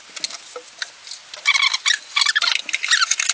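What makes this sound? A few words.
headlamp parts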